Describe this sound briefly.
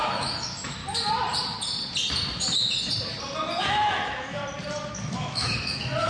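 Basketball game on a hardwood gym court: the ball bouncing, sneakers squeaking and players calling out to each other, all echoing in a large hall.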